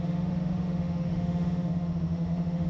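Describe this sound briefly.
Blade 350QX quadcopter's four brushless motors and propellers humming steadily, heard from on board, the pitch wavering slightly as the motors adjust to hold a hover.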